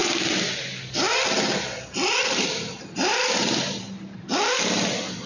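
Compressed-air tool on a shop air hose, fired in short bursts about once a second: each burst starts with a sharp hiss of air and a whine that rises and falls, then fades.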